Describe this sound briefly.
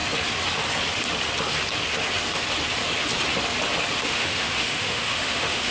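Steady, even hiss of outdoor background noise with a few faint ticks.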